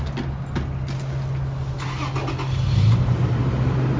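A car engine running nearby, a steady low hum, with knocks and rustling from the phone being handled.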